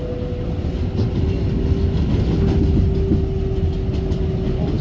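New York City Subway 7 train running on the track: a steady rumble of wheels on rails under a steady motor tone that steps down in pitch about a second in, with a few faint clicks.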